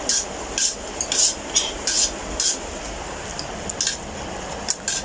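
Fingers mixing rice and yogurt raita on a ceramic plate: short, irregular scraping clicks, roughly two a second, over a steady rushing background noise.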